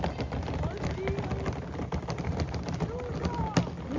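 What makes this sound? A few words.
suitcase wheels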